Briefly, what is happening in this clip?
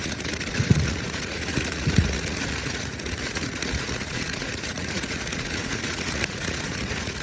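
Ground fountain firework spraying sparks: a steady hissing spray with a few louder pops scattered through it.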